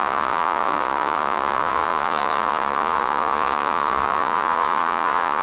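Steady outdoor rail-and-traffic background noise, an even hiss that holds level throughout with no single event standing out.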